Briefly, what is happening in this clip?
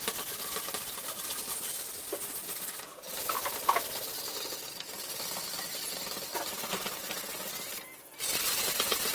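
Wooden picture frame being sanded by hand.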